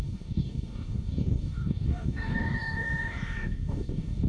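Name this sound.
rooster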